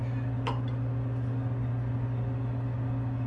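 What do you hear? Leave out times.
Steady low hum with a faint hiss, like a kitchen appliance or fan motor running.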